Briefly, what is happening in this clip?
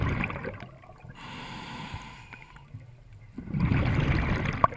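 Scuba diver breathing through a regulator underwater.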